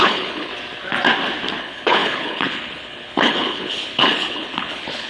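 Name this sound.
tennis ball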